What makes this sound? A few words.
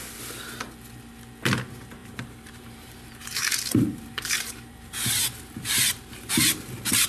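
scrubbing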